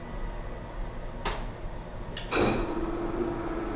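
A wall touch switch clicks, and about two and a half seconds in an electric window blind motor starts and runs with a steady hum.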